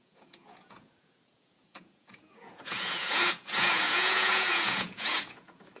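Power drill driving a screw to fasten a plastic pull stop box to its mounting bracket, running in two short bursts of motor whine starting about three seconds in, the second longer, with a brief blip after. The first few seconds hold only faint handling clicks.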